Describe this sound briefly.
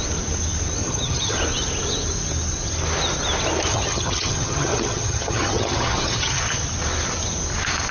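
Insects trilling steadily at a high pitch, with scattered soft rustles and crackles of a dry-grass tinder bundle being handled and swung to blow an ember into flame.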